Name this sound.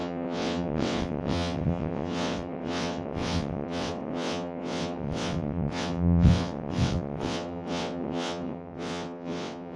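wood rubbing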